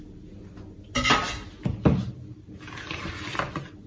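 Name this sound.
whisk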